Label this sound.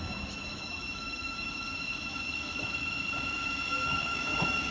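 train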